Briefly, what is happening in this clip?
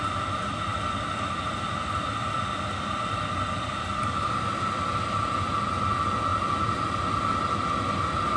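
Chinese diesel air heater (Webasto clone) running.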